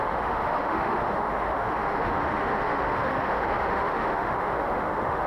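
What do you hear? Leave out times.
Wind rushing over the microphone in paraglider flight: a steady, even rushing noise.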